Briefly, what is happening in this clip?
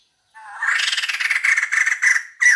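Female white-crested laughingthrush calling a mate.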